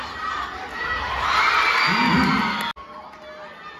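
Large crowd of spectators in an indoor sports hall shouting and cheering during a kabaddi match, swelling to its loudest about two seconds in with a single voice shouting above it. The sound then cuts off suddenly about three seconds in, leaving a quieter murmur.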